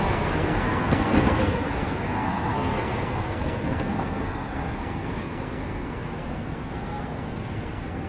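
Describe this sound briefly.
City street traffic running steadily, with one motor vehicle passing close.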